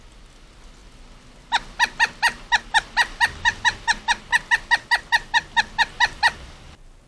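Pileated woodpecker calling: a long, even series of about twenty loud, clipped notes, about four a second, starting about one and a half seconds in and lasting some five seconds.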